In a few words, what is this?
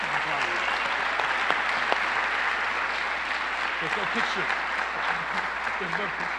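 applause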